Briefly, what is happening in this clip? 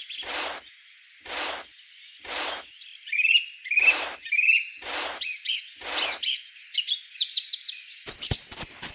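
Small birds chirping and tweeting throughout.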